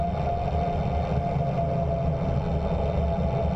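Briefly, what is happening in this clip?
Tyres and brakes on a fast descent down a paved mountain road: a steady whine that drifts slightly in pitch, over a continuous low rumble.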